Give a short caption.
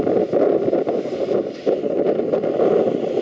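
Twin-engine fighter jet's engines running as it taxis, a steady rumble with a high whine.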